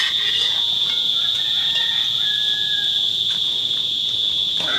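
A steady, high-pitched insect chorus: one unbroken drone.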